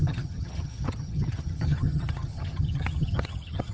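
Running footsteps on a paved path, picked up by a hand-held GoPro Hero 7 Black's internal microphone: rhythmic low thumps, two or three a second, over a steady low rumble, with scattered sharp clicks from the camera being jostled.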